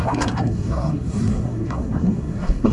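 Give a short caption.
Water lapping and trickling against the hull of a small boat, with scattered light clicks and knocks.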